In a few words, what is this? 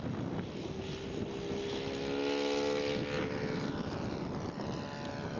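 model airplane engine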